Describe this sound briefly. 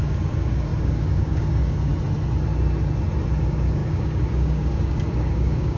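GMC Sports Coach motorhome driving along, heard from inside the cab: a steady low rumble of engine and road.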